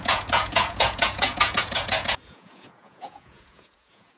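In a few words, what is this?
spray bottle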